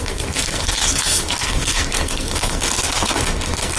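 Foil wrapper of a Bowman baseball card jumbo pack crinkling with a run of faint, crackly ticks as it is torn open by hand.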